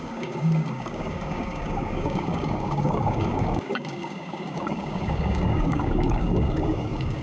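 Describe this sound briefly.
Underwater sound of scuba divers breathing through their regulators.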